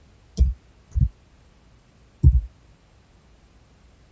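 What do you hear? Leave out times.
Computer keyboard keys pressed one at a time while digits are typed: about ten short, dull taps in irregular clusters with pauses between them.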